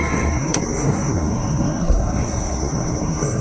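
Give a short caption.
Insects, crickets or similar, trilling in one steady high-pitched drone over a low rumbling noise.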